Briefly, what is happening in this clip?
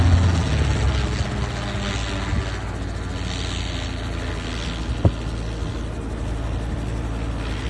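Robinson R22 Beta II helicopter running on the ground: its two-bladed main rotor and piston engine make a loud, steady low beat.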